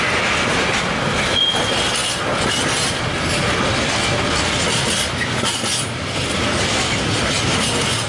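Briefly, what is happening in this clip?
Bombardier Traxx electric locomotive hauling a container freight train past.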